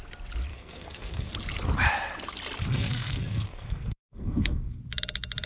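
Sea water splashing and trickling against the side of a kayak while a mackerel is gutted over the side, with small handling knocks. The sound drops out suddenly near the end, then a rapid run of mechanical clicking starts.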